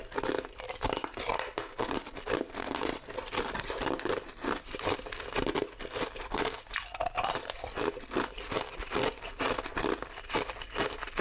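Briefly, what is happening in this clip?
Hard ice cubes coated in green powder being crunched and chewed close to the microphone, bite after bite with a rapid, dense crackle throughout.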